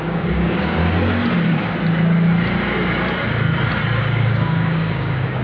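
A motor vehicle's engine running: a low, steady hum under a wash of noise, its pitch shifting slightly now and then.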